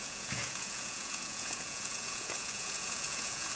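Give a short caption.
Thin-sliced beef sizzling in a frying pan over a canister gas stove: a steady hiss that grows slightly louder, with a few faint clicks.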